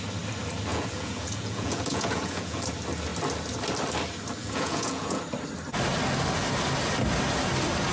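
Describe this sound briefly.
Handheld shower spraying water onto long curly hair and running off it as she rinses out the conditioner, with irregular splashes and spatters as her hands work through the hair.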